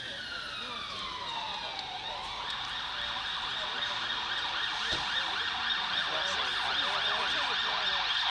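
Emergency vehicle siren: a slow wail falling in pitch, switching about two seconds in to a fast yelp, and growing steadily louder.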